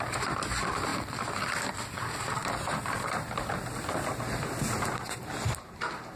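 Irregular light knocks, taps and rustles of a cardboard carrier packed with toys being handled and carried.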